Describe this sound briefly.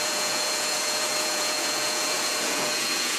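Housmile handheld UV-C bed vacuum, a 400-watt unit, running steadily: even motor and airflow noise with a constant high whine.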